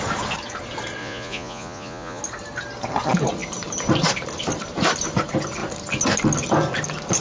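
A Maltese puppy rooting among plush toys beside a kibble bowl, making a handful of sharp clicks and taps, about five, from about three seconds in.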